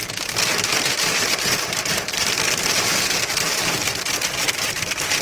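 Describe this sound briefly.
Hail and heavy rain pelting a car's roof and windshield, heard from inside the cabin as a dense, steady patter of countless small hits.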